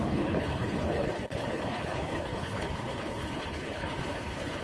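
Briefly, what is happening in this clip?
Steady whooshing rush of the electric blower that keeps an inflatable bounce house inflated.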